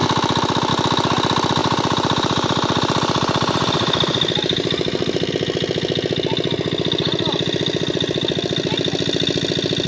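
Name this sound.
water pump engine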